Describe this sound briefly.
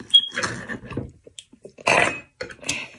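Eating sounds: chewing and food being handled.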